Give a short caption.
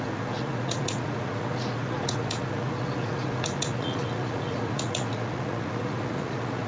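Computer mouse clicking.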